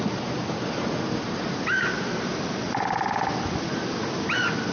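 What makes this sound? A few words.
birds and insects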